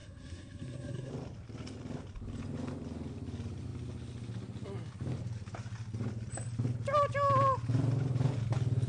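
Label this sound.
motorcycle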